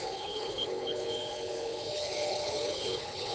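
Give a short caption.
Small electric motors and gears of a Huina radio-controlled model wheel loader whining in stretches as the arm lifts and the bucket tips and lowers, with gravel and soil scraping and spilling from the bucket.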